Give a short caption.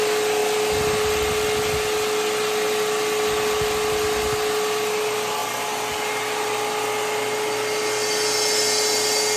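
Vevor portable refrigerant recovery machine starting up and running steadily on slow recovery, its compressor pumping refrigerant out of an air-conditioning system into a recovery tank, with a constant humming tone.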